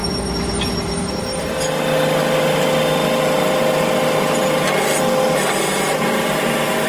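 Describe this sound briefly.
Hydraulic press forming a steel blank into a tractor wheel disc: a steady mechanical whine whose pitch steps up and down as the ram presses, with a few sharp metal clicks.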